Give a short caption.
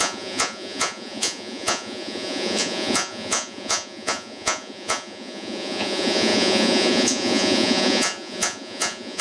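Hand hammer riveting the pivot of a pair of blacksmith's tongs on the anvil, setting a hot rivet.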